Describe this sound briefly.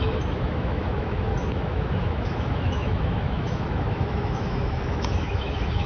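Woodland ambience: many small birds calling.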